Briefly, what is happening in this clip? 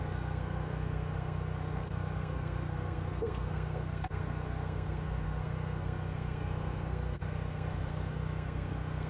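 Steady low mechanical hum, like a fan or motor running.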